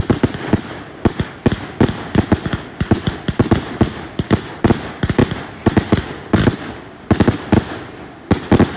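Salute cake firing a rapid barrage of loud, sharp bangs, several a second, each shot a tail climbing into the sky and ending in a single report.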